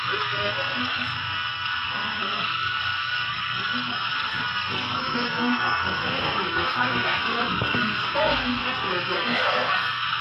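A muffled jumble of many video soundtracks playing over one another: indistinct, fragmentary voices and snatches of sound under a steady hiss.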